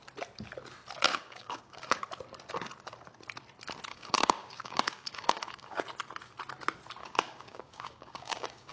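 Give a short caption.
A Doberman eating raw meat, organs and vegetables off a plate.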